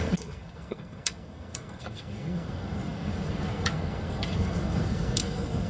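A steady low rumble with a few sharp metallic clicks, metal tongs knocking against the wire grate of a charcoal grill as pieces of pork skin are laid on it.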